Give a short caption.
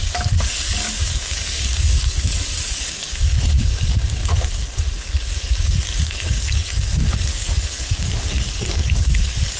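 Black bear meat and onion sizzling in a cast iron pot over a campfire, stirred with a wooden stick, with scattered small crackles and clicks.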